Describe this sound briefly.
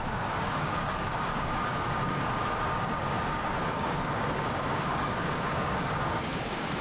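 John Deere S780 combine harvester running through standing corn.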